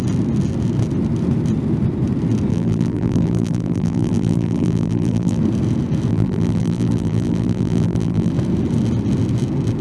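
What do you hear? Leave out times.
Cabin noise of a Boeing 737-800 taking off, heard from a window seat over the wing: the CFM56-7B turbofans at takeoff thrust and the rushing air make a loud, steady low rumble through the takeoff roll, liftoff and initial climb.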